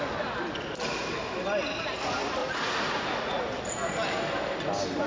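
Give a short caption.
Badminton rackets striking shuttlecocks, in irregular sharp hits from several courts at once, over a steady hubbub of voices in a large echoing hall.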